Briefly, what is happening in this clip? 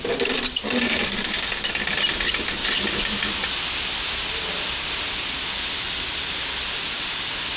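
Wheat pouring from a semi grain trailer's hopper gate through the steel grate into an elevator pit: a steady hiss, opened by clanks and rattles as the gate is cranked open.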